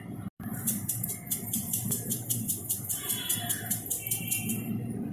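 Dried oregano being shaken from a plastic shaker bottle over a bowl of chopped vegetables: a quick, even run of light clicks, about eight a second, that stops about three seconds in.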